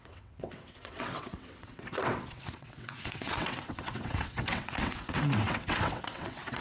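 Bubble wrap and paper crinkling and rustling in irregular bursts as hands rummage in a cardboard parcel box, then pull out and unfold a printed sheet of paper.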